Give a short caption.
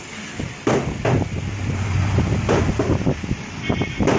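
Heavy knife chopping through a parrotfish fillet into a wooden log chopping block: a series of sharp, irregularly spaced knocks, over a steady low background noise.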